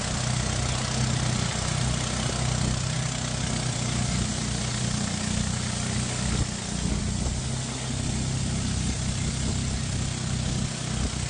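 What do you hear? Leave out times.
Engine of a wooden long-tail river boat running steadily under way, with water rushing and spraying along the hull.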